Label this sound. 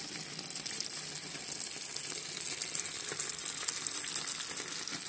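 frying pan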